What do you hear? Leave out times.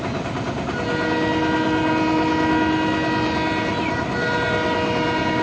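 An Indian Railways WDM3A diesel locomotive sounding its horn as it approaches.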